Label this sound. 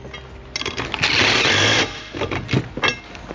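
cordless drill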